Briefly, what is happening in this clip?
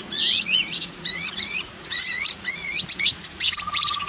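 A busy chorus of tepus babbler calls.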